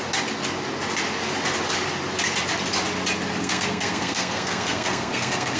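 Light, irregular clicks and ticks from hands and a comb working through a dog's fur to pick off ticks, over a steady low hum.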